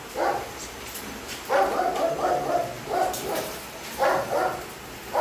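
Kangal shepherd dog barking repeatedly: about ten short barks, several coming in quick pairs.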